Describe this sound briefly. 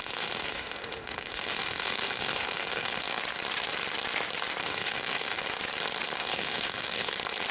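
Ground fountain fireworks spraying sparks, with dense, continuous crackling from crackling stars.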